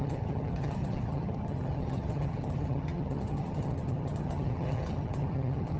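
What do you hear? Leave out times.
Inside a double-decker bus cruising at steady speed on an expressway: a steady low engine drone and tyre and road noise, with a constant hum and small ticks and rattles from the body throughout.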